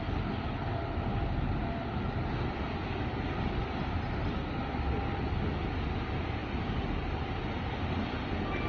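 Low, steady rumble of a large container ship passing close by under way, mixed with wind buffeting the microphone.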